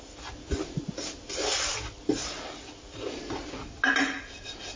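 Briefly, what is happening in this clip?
Wooden spoon stirring and scraping breadcrumbs as they toast brown in a frying pan, a soft, uneven scraping.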